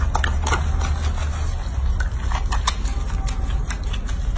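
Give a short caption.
Water sloshing and dripping in a basin as hands rub and wash a baby monkey's wet fur, over a steady low hum.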